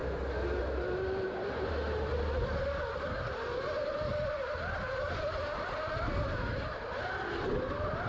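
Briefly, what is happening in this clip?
Electric dirt bike's motor whining continuously, its pitch rising and falling as the bike speeds up and slows down, over a steady rumble.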